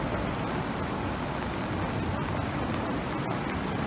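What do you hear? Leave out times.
Floodwater of the swollen Kyll river rushing past in a steady, even rush.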